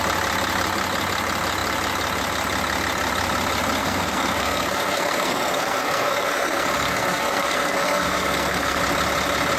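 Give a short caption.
Caterpillar C10 inline-six turbodiesel in a Peterbilt 379 idling steadily, heard up close in the open engine bay.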